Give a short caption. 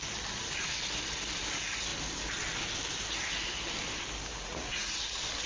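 Thick onion masala sizzling in a nonstick kadai while a wooden spatula stirs boiled eggs through it.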